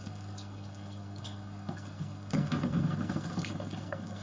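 Wet squishing and small clicks of hands handling a raw, oiled whole carp, with a sharper, louder squelch about two and a half seconds in that fades within a second. A steady low hum runs underneath.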